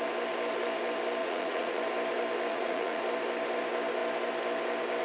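Grundfos MQ3-45 pressure booster pump running with the water turned off, a steady hum with a hiss, still building up pressure toward its automatic cut-out.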